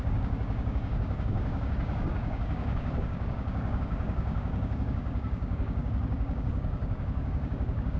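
Small motorboat's engine running steadily at cruising speed, a fast even chug with a hiss of water and wind over it.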